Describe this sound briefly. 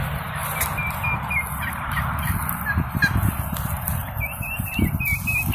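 Domestic tom turkey displaying, gobbling several times in short rapid rattling runs.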